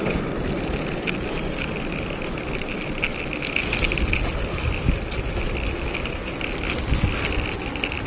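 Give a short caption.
Dogboard's air-filled tyres rolling steadily over pavement.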